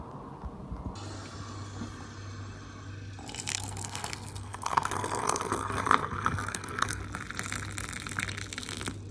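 Water poured from a kettle into a ceramic mug over tea bags. The pouring starts about three and a half seconds in and stops shortly before the end. A low steady hum runs underneath, and a short knock comes near the end.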